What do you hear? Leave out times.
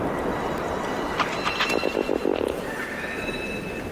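Ocean soundscape recording of whale calls.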